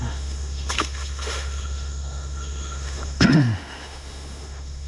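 A small river fish dropped back into the water with a light splash about a second in, over a steady low rumble. Just past halfway a short, louder vocal sound slides down in pitch.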